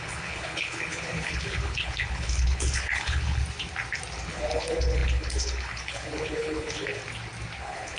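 Samosa pastry pieces deep-frying in hot oil in an aluminium kadai, sizzling and bubbling, while a metal spatula stirring them scrapes and taps against the pan now and then.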